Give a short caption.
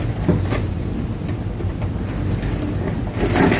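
A poodle nosing and pushing a clam-shell treat toy across carpet, with the toys and treats inside it.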